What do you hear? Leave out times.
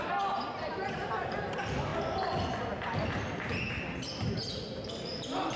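Basketball dribbled on a hardwood gym floor during a game, with a steady babble of players' and spectators' voices echoing in the large hall.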